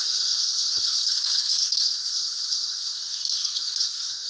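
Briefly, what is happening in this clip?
Cassava pieces in balado chili paste sizzling in an aluminium wok: a steady high hiss that slowly fades, with a few faint light clicks.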